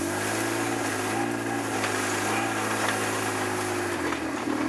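Polaris RZR 800 side-by-side's twin-cylinder engine running steadily at a moderate speed, its pitch wavering slightly, with tall grass and brush swishing against the machine as it pushes through.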